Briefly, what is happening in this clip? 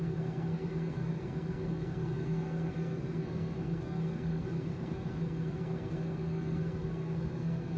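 Airliner's jet engines and cabin noise heard from inside the cabin as the plane taxis after landing: a steady drone with a low hum and no change in pitch.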